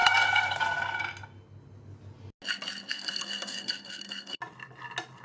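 Whole cashews tipped from a steel measuring cup clatter into an empty non-stick frying pan about a third of half a second in, with a ringing tone that fades over a second or so. From about two and a half seconds in, a dense rattle of cashews being stirred as they dry-roast in the pan, broken by a brief cut.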